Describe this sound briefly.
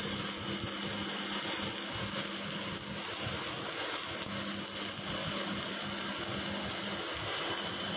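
Stick-welding arc crackling and sizzling steadily as the electrode lays a bead joining a steel shaft to a steel plate, with a steady high-pitched whine underneath.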